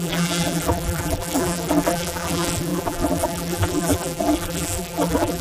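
Pen writing on paper: many short, faint strokes as numbers and symbols are written out.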